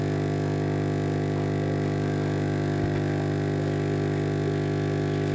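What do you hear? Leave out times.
Steady low hum of the aquarium's air pump driving the bubbler, with a few faint ticks.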